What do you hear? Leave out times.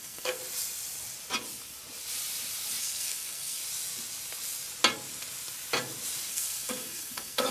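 Sauerkraut, onions and barbecue sauce sizzling on a hot cast-iron griddle plate as a metal spoon stirs them.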